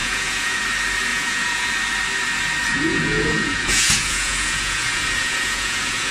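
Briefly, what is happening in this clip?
Hot-water carpet extraction wand being worked across a carpet: the extraction machine's vacuum runs steadily with a high whine, and air and spray hiss through the wand head.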